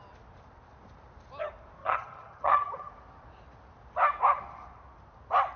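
A dog barking: about six short, sharp barks, coming singly and in one quick pair, spread over a few seconds.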